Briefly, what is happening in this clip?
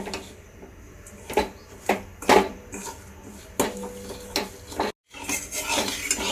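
Flat metal spatula scraping and knocking against an iron kadai while stirring sugar as it melts into caramel, in short separate strokes.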